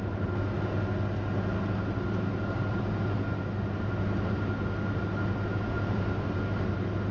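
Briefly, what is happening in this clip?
Robin DR400 single piston engine and propeller droning steadily, heard inside the cockpit.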